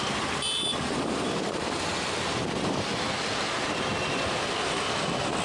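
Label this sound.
road traffic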